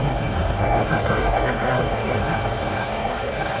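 A person's wavering voice briefly about a second in, over steady background noise with a few held tones.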